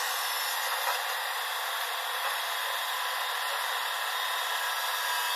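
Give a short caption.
JCB tracked excavator running steadily as it swings and digs, its engine and hydraulics making an even noise.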